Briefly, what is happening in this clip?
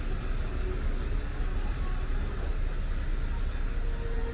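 Street traffic noise: a steady, uneven rumble of cars on a city road, heaviest in the low end.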